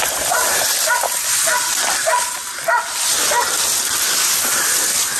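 Belgian Malinois barking in short, even calls about twice a second while baying a hog at a distance, with brush rustling close by as someone pushes through undergrowth.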